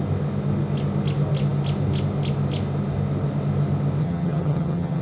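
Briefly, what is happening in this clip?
A steady low hum.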